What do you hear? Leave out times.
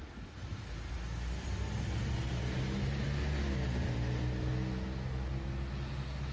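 Pierce fire engine's diesel engine pulling away and accelerating, its note rising and falling through the gears.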